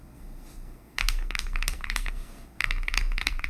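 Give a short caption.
Typing on an Akko ACR Pro Alice Plus keyboard fitted with lubed Akko Vintage White linear switches: a dense, steady stream of keystrokes.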